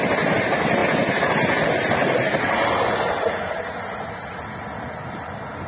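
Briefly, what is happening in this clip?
Indian Railways express train of LHB coaches passing close at speed.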